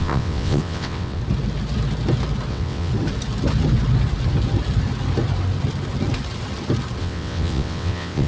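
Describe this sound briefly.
Inside a car's cabin in heavy rain: a steady low rumble of the engine and tyres on the wet road, with rain tapping on the roof and windshield as many small ticks.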